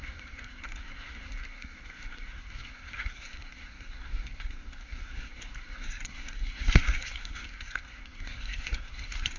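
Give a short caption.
Diamondback Recoil 29er mountain bike riding over a rocky dirt trail: a steady rattle and crunch of tyres on loose stones, with wind buffeting the microphone. There is one sharp, loud knock of a hard hit on a bump late on.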